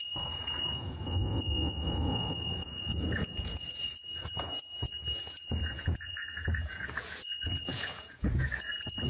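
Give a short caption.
A small bell ringing again and again at one steady pitch, stopping and starting, over the thumps and scuffs of footsteps climbing wooden stairs through debris.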